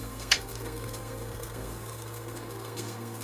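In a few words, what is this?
knife chopping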